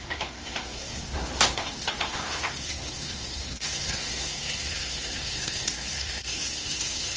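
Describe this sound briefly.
Whole pompano sizzling on a grill pan in a hot oven, a steady hiss, with a few sharp metallic clicks and knocks of the oven rack.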